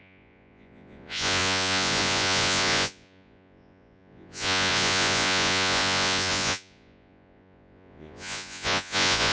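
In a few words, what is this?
compressed air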